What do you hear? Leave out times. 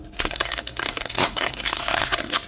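Foil wrapper of a Panini Prizm baseball card pack crinkling and tearing as it is ripped open and the cards are pulled out, with many sharp crackles.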